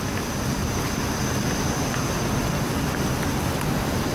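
Norfolk Southern GE Dash 9-44CW diesel locomotive rumbling steadily as it rolls slowly along yard track, with wind on the microphone and a couple of faint clicks.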